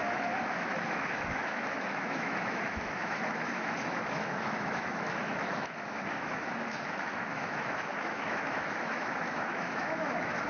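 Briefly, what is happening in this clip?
An audience applauding steadily and without a break for the whole stretch.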